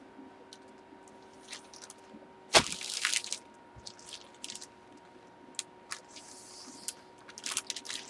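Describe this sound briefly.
Clear plastic bag crinkling and rustling in bouts as a jersey inside it is handled.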